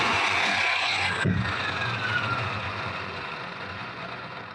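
Electric 5 kg demolition breaker's motor running with a high whine, switched off with a click about one and a half seconds in, then spinning down with a slowly falling whine. The motor runs but the hammer mechanism is not striking.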